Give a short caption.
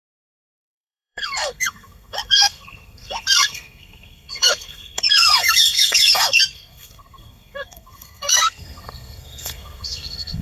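Indian ringneck parakeets calling in short, separate bursts of high, shrill squawks and chirps with quickly sliding pitch. There are brief pauses between the bursts.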